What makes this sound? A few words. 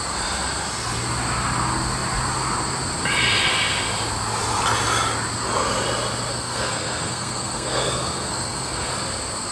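insects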